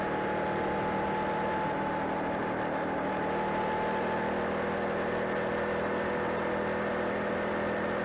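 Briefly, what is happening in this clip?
Four-stroke motorized bicycle engine running while the bike is ridden.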